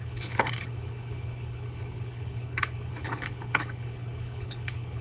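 Scattered light metallic clicks and clinks of small reel parts as drag washers are worked off a fishing reel's main gear with a pick and small pliers, over a steady low hum.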